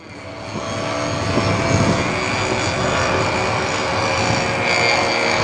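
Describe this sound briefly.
Electric motor and propeller of a radio-controlled Top Flite Cessna 182 model airplane, giving a steady drone whose pitch wavers slowly as the plane flies.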